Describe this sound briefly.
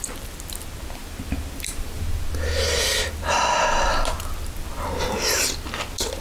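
Close-miked eating sounds: chewing braised pork belly and green onion kimchi, with many wet mouth clicks and smacks.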